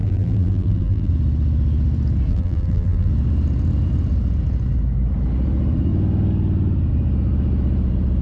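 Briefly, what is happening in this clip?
Harley-Davidson Road King's V-twin engine running steadily while riding.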